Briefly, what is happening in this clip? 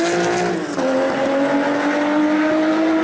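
Rally car engine pulling hard through the gears: the pitch climbs steadily.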